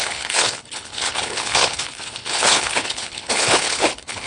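Plastic wrapping crinkling in irregular rustles as it is pulled open and peeled off by hand.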